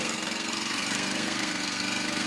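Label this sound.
small engine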